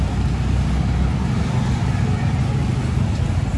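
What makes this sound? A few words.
road traffic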